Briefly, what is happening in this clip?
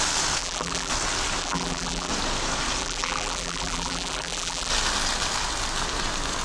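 Tomato, fresh basil, onion and garlic sauce sizzling steadily in a frying pan as it is stirred with a wooden spoon, with a few sharp clicks of the spoon against the pan.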